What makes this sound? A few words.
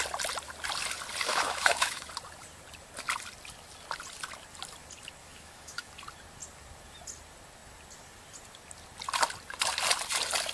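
water splashing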